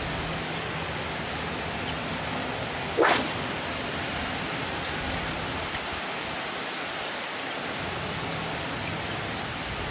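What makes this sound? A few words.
fishing rod cast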